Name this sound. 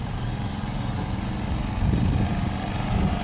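truck engine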